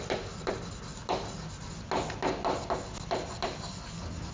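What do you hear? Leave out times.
Chalk writing on a blackboard.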